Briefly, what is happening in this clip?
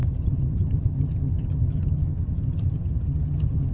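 Road noise inside a moving car: a steady low rumble of engine and tyres on wet pavement.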